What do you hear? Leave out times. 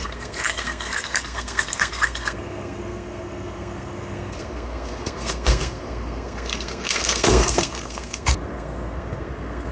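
Kitchen-table handling noises over a steady low hum: a plastic water bottle and funnel clicking and knocking.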